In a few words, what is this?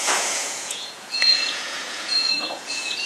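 bird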